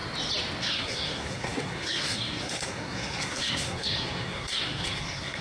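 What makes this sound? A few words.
songbird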